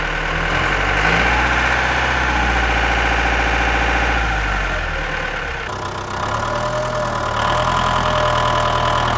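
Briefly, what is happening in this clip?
Diesel tractor engine running steadily.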